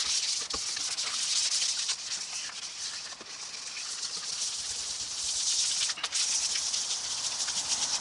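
1000-grit abrasive paper being rubbed by hand over the primed steel wing of a VW Golf Mk5, wetted with water: a continuous hissing rasp that swells and eases with the strokes, with a few light knocks.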